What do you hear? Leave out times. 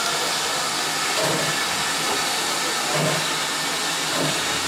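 Steam locomotive letting off steam.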